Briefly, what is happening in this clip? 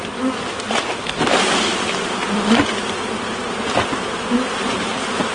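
Swarm of honey bees buzzing steadily around an open hive being installed from a nuc.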